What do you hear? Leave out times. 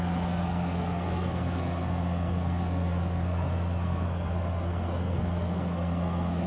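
Kubota DC-68G combine harvester's diesel engine running steadily under load as the tracked machine crawls through deep rice-field mud.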